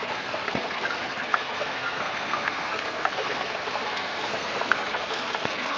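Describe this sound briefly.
Shallow creek running over rocks: a steady trickle of water.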